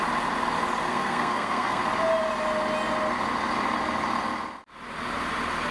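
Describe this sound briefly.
A CrossCountry Class 170 Turbostar diesel multiple unit runs through the station, its underfloor diesel engines and wheels on the rails making a steady drone.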